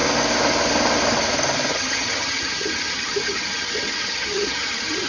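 Milling machine spindle running with a small end mill taking a light pass along a slot in a conrod blank. It is a steady mechanical whine, and the lower hum under it drops away about a second in.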